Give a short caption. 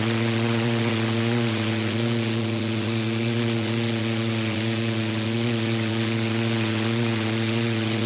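Multirotor drone's electric motors and propellers humming steadily.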